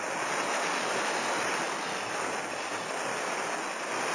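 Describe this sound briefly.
Wind rushing over the microphone of an onboard camera on a model electric glider in flight: a steady, loud rush.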